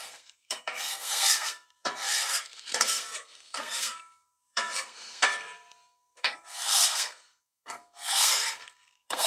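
Metal bench scraper scraping across a seasoned griddle top in repeated strokes, about one a second, working stuck-on food debris toward the grease trap.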